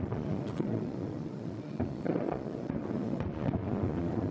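Aerial firework shells bursting: about a dozen sharp bangs at irregular intervals over a continuous low rumble.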